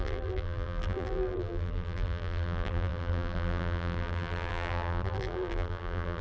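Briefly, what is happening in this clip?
Riding noise from a Kugoo G-Booster electric scooter at double speed: a steady low rumble of wind on the microphone and road noise, with scattered clicks and short whining tones.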